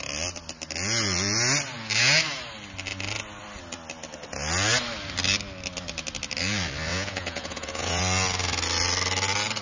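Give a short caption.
Sport motorcycle engine revved hard and let fall again and again as the rider holds wheelies, the pitch rising and falling with each twist of the throttle.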